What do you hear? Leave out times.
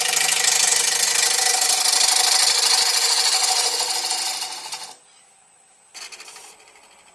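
Bowl gouge cutting a Drake elm blank spinning on a wood lathe: two long cutting passes.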